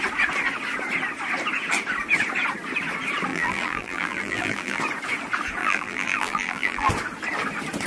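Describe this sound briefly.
A large flock of white broiler chickens clucking and calling without a break, many calls overlapping into a steady chatter.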